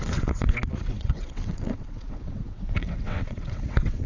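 Wind buffeting the microphone in a steady low rumble, with scattered crackles and knocks of footsteps and rustling on dry forest ground.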